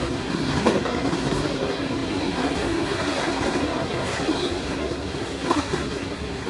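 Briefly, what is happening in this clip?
A freight train of covered hoppers and boxcars rolling past at close range: a steady rumble and rattle of wheels on rail, with the clack of wheels over rail joints now and then.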